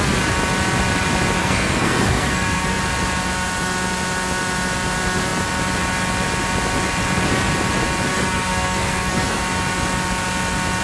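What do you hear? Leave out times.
Bixler foam RC plane's electric motor and pusher propeller whining steadily, heard from a camera on the plane, with wind rush.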